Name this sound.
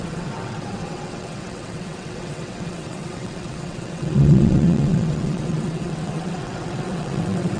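pyrotechnics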